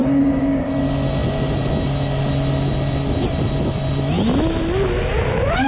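FPV quadcopter's brushless motors spinning steadily at idle with a high whine, then spooling up in a rising pitch about four seconds in as the throttle is raised, the pitch wavering up and down near the end.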